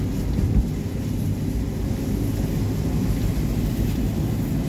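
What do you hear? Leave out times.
Road noise inside a moving car on a rain-soaked road.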